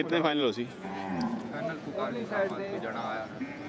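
A cow mooing: one long, low call starting about a second in and lasting a couple of seconds.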